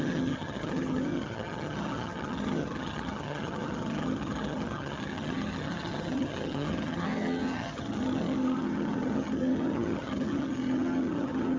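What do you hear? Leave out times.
FPV quadcopter motors and propellers buzzing, the pitch rising and falling continually with throttle changes.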